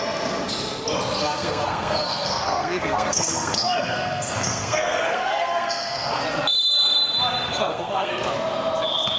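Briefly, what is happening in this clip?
Basketball game in play in a large echoing gym: a ball dribbled on the court floor with repeated bounces, sneakers squeaking on the floor in a few spots, and players' voices calling out.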